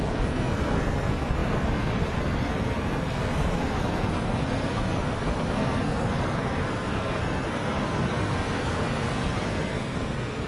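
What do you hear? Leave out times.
Rough sea surf crashing against a concrete sea wall: a loud, steady wash of breaking waves and spray, with wind rumbling on the microphone.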